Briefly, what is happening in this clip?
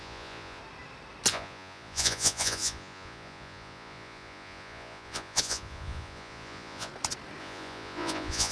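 Spring-loaded solder sucker (desoldering pump) being cocked and fired again and again: a dozen or so sharp clicks and snaps at uneven intervals, some in quick clusters, as the old solder is sucked off the pins of a TDA2050 amplifier IC to free it from the board.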